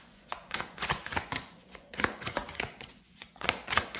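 Tarot cards being shuffled by hand: a run of quick, irregular card flicks and riffles.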